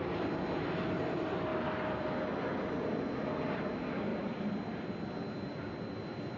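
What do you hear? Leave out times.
Boeing 747-8F freighter's four GEnx-2B jet engines at takeoff thrust as it lifts off and climbs away.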